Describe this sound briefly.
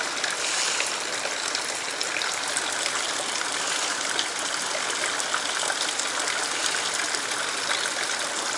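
A small stream spilling into a pool, a steady unbroken trickle and splash of running water.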